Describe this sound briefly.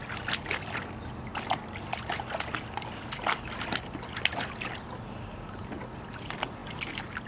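Puppy splashing and pawing in a plastic kiddie pool: short, irregular splashes and sloshing water as she paws and dips her muzzle under to hunt for a toy.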